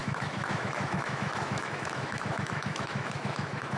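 Audience applauding: a steady, dense patter of many hands clapping.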